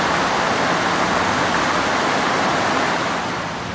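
Rushing water of a mountain creek: a steady rush that drops to a quieter level about three and a half seconds in.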